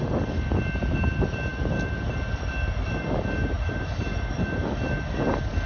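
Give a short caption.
Freight train rolling past a grade crossing: the last railcars and the rear diesel locomotives of a BNSF pipe train rumble by, with heavy wind noise on the microphone and a steady high ringing tone.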